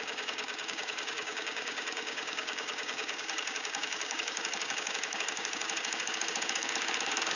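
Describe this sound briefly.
Home-built water-cooled twin-cylinder four-stroke model engine, made from two Saito 91s, running steadily just after starting.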